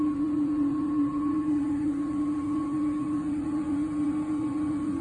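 Electric water pumps of a booster pump set running, a steady machine hum with a strong, constant tone.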